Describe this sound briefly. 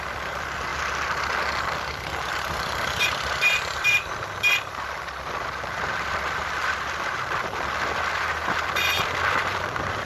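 Motorcycle engines running steadily while riding, with wind noise over the microphone.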